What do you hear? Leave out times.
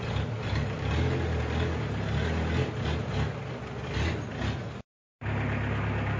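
Boat engine running steadily.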